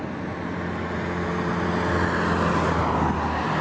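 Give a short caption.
Jet airliner engines, several aircraft in turn.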